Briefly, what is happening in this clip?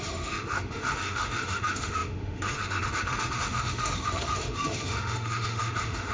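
A utensil stirring thick Alfredo sauce in a pot, scraping steadily around the pan with a few short pauses.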